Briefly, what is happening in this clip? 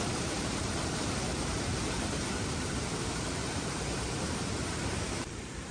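Chenab River floodwater pouring through the open sluice gates of a barrage and churning below it.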